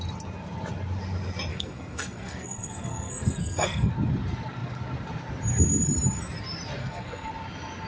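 Rear-loader garbage truck running in city street traffic, its engine swelling loudest about five and a half seconds in, with a few brief high squeals.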